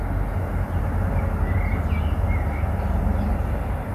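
Steady low outdoor rumble, with a few faint short bird chirps about one and a half seconds in.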